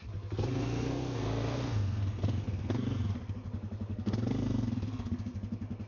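Dirt bike engine revving, getting louder about half a second in, its pitch rising and falling as the throttle opens and closes, with a couple of short knocks in the middle.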